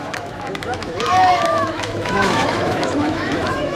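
Voices of people in the street calling out, with scattered sharp clicks of running steps on the pavement in the first second.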